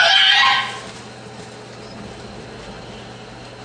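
Young karate students shouting loudly for about a second, the high voice rising in pitch, as they call out the name of the kata, Heian Godan, before starting it. After that only a quiet room with a steady low hum.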